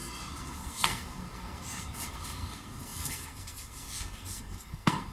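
Soft footsteps and sneaker scuffs on a tiled floor, with two sharp knocks, one about half a second in and one near the end.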